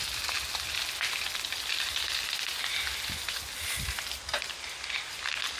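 Bicycle tyres rolling over a gravel-strewn dirt path: a steady crackling crunch dotted with sharp little ticks, with a few brief low rumbles.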